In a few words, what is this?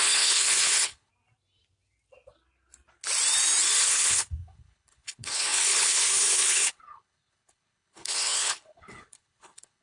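power drill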